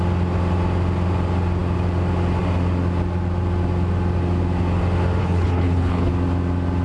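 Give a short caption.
Engine and propeller of a single-engine light aircraft droning steadily in flight, heard inside the cockpit as a loud, even hum.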